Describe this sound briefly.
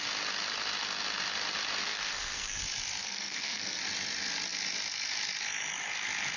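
Air ratchet with a 15 mm socket running on the water pump bolts.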